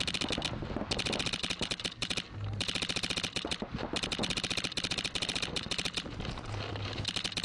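Paintball marker firing in long, very rapid strings of shots, several bursts of one to three seconds each with brief breaks between them.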